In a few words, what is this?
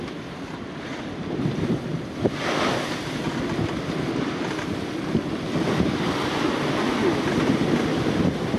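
wind and waves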